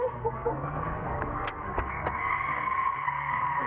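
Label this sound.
car drifting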